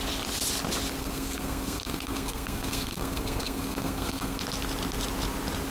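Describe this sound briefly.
A square of origami paper being folded by hand on a tabletop: scattered short rustles, crinkles and sharp clicks as flaps are turned and creases pressed flat. A steady low hum runs underneath.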